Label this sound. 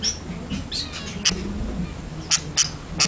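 budgie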